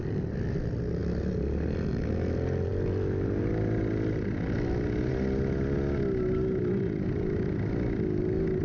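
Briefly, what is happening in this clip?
Pit bike engine heard from on the bike, revving hard with its pitch climbing and dropping again and again as the rider accelerates, shifts and slows for the turns.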